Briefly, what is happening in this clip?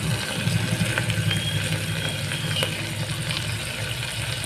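Chopped onions and whole spices sizzling in hot oil in an aluminium pressure cooker.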